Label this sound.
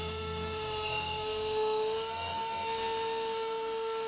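RC helicopter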